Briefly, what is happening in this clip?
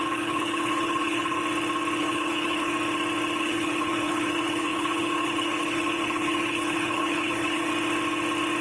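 Campbell Hausfeld 60-gallon air compressor, its 230-volt single-phase electric motor driving a twin-piston pump, running steadily without a break as it pumps up tank pressure.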